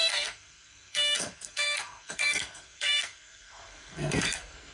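Spektrum Firma 130A Smart brushless ESC powering up, its start-up tones sounded through the motor: a run of short beeps about 0.6 s apart as the ESC initialises and arms. About four seconds in comes a brief buzz.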